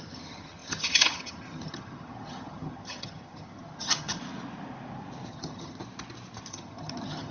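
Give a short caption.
Origami paper being folded and creased by hand on a tabletop: soft paper rustling with several sharp crackles and taps as the folds are pressed flat.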